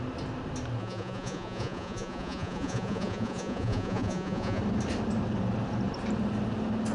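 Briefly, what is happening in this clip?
Nissan Space Runner city bus running, heard from the front of the cabin.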